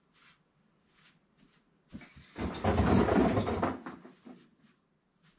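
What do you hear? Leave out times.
Rummaging in a cardboard box on the floor.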